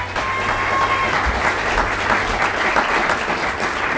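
Theatre audience applauding, dense and steady, with a brief thin high tone over it in the first second or so.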